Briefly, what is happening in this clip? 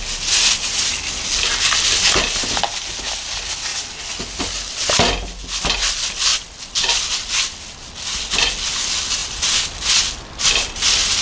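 Thin plastic crinkling and rustling as a plastic-covered hand presses and gathers soft potato gnocchi dough in a bowl and wraps it in plastic film, with many small crackles.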